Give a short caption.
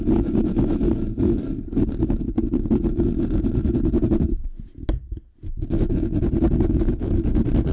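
Fingers rubbing and scratching fast on a Blue Yeti microphone's grille, heard right at the capsule as a loud, dense, rough rumble.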